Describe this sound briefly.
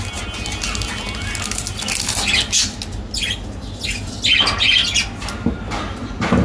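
Plastic candy-bar wrappers crinkling and rustling as chocolate wafer bars are unwrapped by hand, with three louder knocks spread through.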